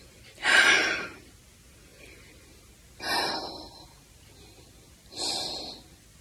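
A woman's heavy, sighing exhalations, three of them about two seconds apart, the first the loudest: strained breathing from holding a forearm plank.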